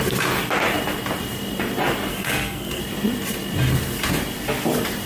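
A few faint clicks and soft knocks as a toaster's power cable is handled and pressed into the cable storage on its plastic base.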